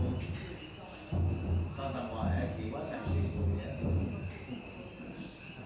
福同宮, 桃米里Puli Township - In the temple square
In the temple square
Zoom H2n MS+XY